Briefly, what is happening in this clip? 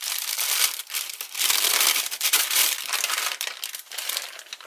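Kraft paper packaging being handled and unwrapped: honeycomb paper wrap and a paper bag crinkling and rustling, with tape peeled off, in bouts broken by short pauses.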